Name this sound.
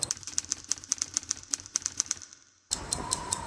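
clock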